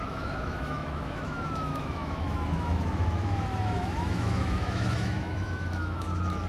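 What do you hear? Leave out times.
Emergency vehicle sirens wailing, two overlapping sweeps: one pitch rising quickly and the other falling slowly, again and again. Beneath them a steady low engine rumble.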